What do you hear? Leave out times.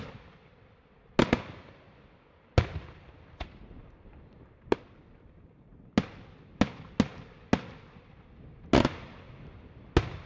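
Daytime aerial fireworks shells bursting overhead in an irregular string of sharp bangs, some in quick clusters, each trailing off in a rolling echo.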